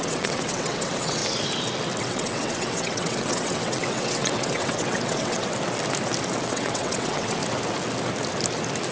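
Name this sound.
water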